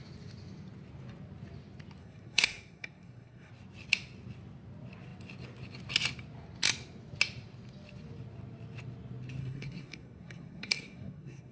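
Multipro 10-inch water pump pliers being worked by hand: six or seven sharp metal clicks, irregularly spaced, as the jaws are opened and closed and the slip joint is shifted.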